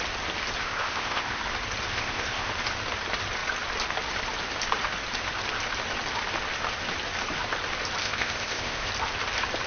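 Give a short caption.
Steady rain-like patter: a continuous hiss dotted with many small ticks, unchanging throughout.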